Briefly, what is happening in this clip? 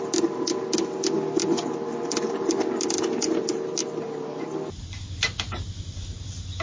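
Side-cut can opener being cranked around the rim of an aerosol shellac can, clicking as it cuts through the metal.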